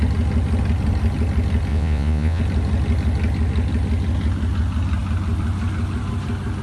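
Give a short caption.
1996 Chevy pickup idling through a true dual straight-pipe exhaust with catalytic converters and long-tube headers: a steady, deep, pulsing exhaust note.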